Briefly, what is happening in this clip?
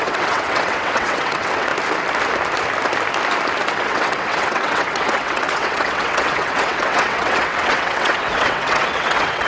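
Large audience applauding steadily, a dense continuous clapping that neither builds nor fades.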